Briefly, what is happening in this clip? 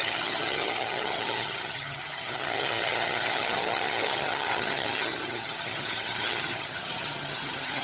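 Many demolition derby cars' engines running and revving at once, their pitches rising and falling against each other.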